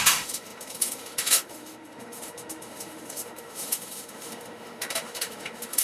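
Metal clinks and rattles from a sheet-steel bandsaw leg stand and its hardware being handled during assembly. There are a few sharp clatters at the start, another about a second in, and a cluster near the end.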